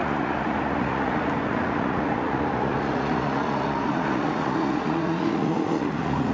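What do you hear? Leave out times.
1969 Oldsmobile Cutlass S's 350 Olds V8 running with a loud exhaust heard at a distance.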